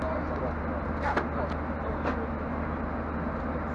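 Airliner cabin noise in flight: a steady rumble of engines and airflow with a low hum, with faint voices of other passengers in the background.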